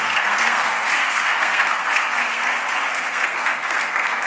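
Small audience applauding steadily.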